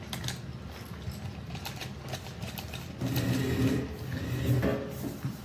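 Small plastic gear mechanisms of Sharper Image Robot Combat toy fighting robots clicking and whirring as the robots are moved by hand, louder for a couple of seconds after about three and a half seconds in.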